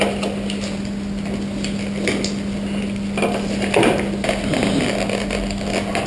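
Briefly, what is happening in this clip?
Soft rustling, clicks and light knocks of a motorcycle wiring harness and its plastic connectors being handled and routed along the frame, over a faint steady hum. A few louder knocks stand out.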